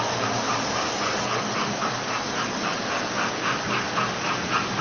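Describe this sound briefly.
Model steam locomotive's sound decoder playing a rapid, rhythmic steam chuff with hiss as the digitally controlled GWR King class 6009 King Charles II model runs past hauling Pullman cars.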